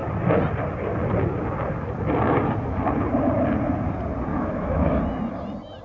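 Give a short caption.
Jet noise from a Royal Norwegian Air Force F-16 Fighting Falcon flying its display.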